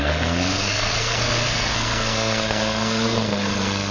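Engine of a modified off-road 4x4 rig revving up sharply and then held at high revs, working under load in deep mud, with a slight dip in pitch about three seconds in.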